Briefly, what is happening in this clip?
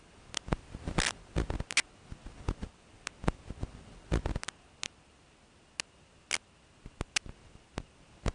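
Irregular sharp clicks and crackles, some single and some in quick clusters, over a faint steady high-pitched tone.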